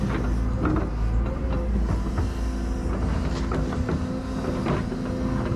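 Tracked excavator's diesel engine running steadily with a held hydraulic whine, while the bucket scrapes and knocks in the dirt several times.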